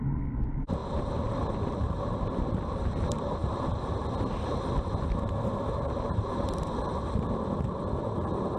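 Wind rush and road noise on a handlebar-mounted bike camera while cycling. About half a second in, the sound switches abruptly to a louder, hissier rush that stays steady.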